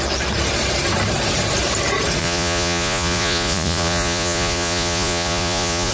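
Pumpkin wedges deep-frying in hot oil: a steady sizzle with a few small crackles.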